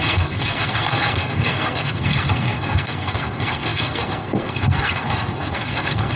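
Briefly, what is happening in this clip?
Silicone whisk beating a wet cocoa batter in a nonstick pot, a scratchy, sloshing stir with a few sharp knocks of the whisk against the pot.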